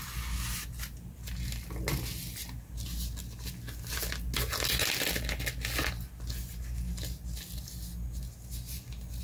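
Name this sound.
paper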